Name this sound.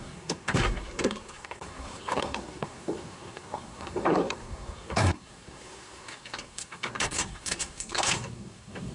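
car engine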